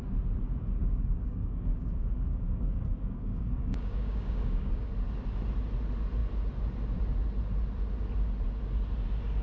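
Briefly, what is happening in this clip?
Car driving along a road, heard from inside the cabin: a loud, steady low rumble of tyre and engine noise.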